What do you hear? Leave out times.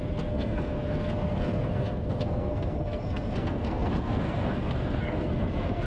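Roller coaster train running along its steel track, heard from a seat on board: a loud, steady wheel-and-track rumble with no letup.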